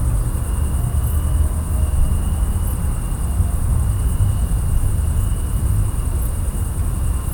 city park, Maribor - saturday night city hum and crickets